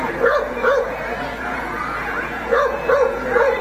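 A dog barking several times in short yips over crowd chatter.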